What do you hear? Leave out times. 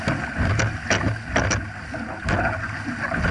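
Dragon boat paddles stroking through the water at racing pace, each catch splashing, over water rushing along the hull and wind buffeting the microphone.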